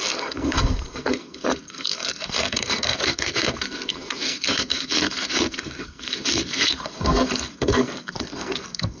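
Fillet knife cutting along a kokanee's spine and scraping and tapping against the fillet board, heard as irregular clicks, scrapes and wet handling noises. There are a couple of dull low thumps.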